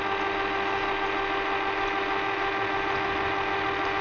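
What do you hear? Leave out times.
Small electric chocolate fountain's motor running, a steady hum of constant pitch that does not change.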